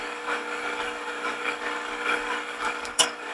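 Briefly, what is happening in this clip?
Bridgeport milling machine spindle turning a boring head through a rough cut in a hydraulic cylinder's rod eye: a faint, steady hum with a few steady tones.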